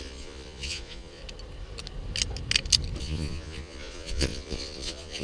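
Metal snap hooks and hardware on a lineman's climbing gear clinking and jangling in scattered sharp clicks as he shifts on a wooden pole, over a steady low rumble.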